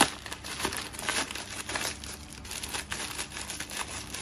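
Thin plastic packaging crinkling as hands open and pull at it, a run of irregular sharp crackles, the loudest about a quarter second in.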